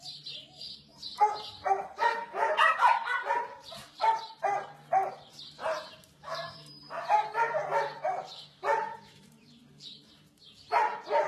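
A dog barking in runs of short, sharp barks, about four a second, with pauses between the runs. A steady low hum runs underneath.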